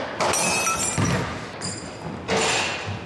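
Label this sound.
basketball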